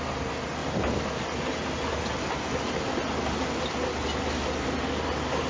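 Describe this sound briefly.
Bulldozer diesel engine running steadily under work.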